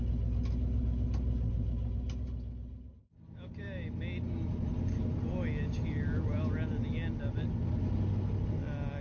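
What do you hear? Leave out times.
Turbocharged 351 Windsor V8 of a 1995 Mustang running while the car is driven, heard from inside the cabin.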